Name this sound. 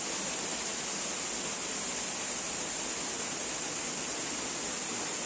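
noise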